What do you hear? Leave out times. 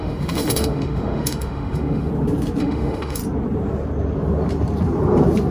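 Light clicks and small metallic rattles of fittings and parts being handled, a handful of separate clicks over a steady low hum.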